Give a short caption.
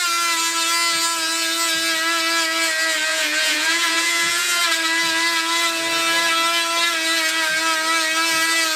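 Handheld corded rotary tool running at high speed with a steady high-pitched whine as it cuts a plastic car grille, its pitch sagging a few times as the bit bites into the plastic.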